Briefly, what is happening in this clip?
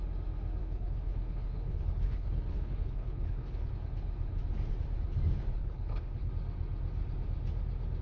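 Cabin noise of a Scania OmniCity CN230UB single-deck bus under way: the five-cylinder diesel drones steadily over road rumble, heavy in the low end.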